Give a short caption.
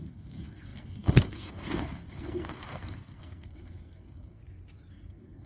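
Leaves and vines rustling and crackling as a hand pushes through dense leafy vines, with scattered sharp snaps and handling knocks. In the quieter gaps, faint high chirps repeat several times.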